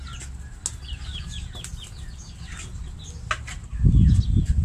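Birds chirping over and over in short, high notes that slide downward, with a few sharp clicks; about four seconds in, a low rumble rises on the microphone.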